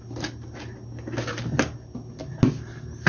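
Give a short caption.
Hard plastic lid of a sealed lead-acid car battery being pried and wrenched off its case with a screwdriver: scattered clicks, knocks and scraping of plastic on plastic.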